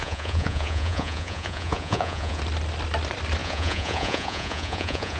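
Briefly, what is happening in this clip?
Heavy rain pattering steadily on a tarp overhead, with a low rumble underneath.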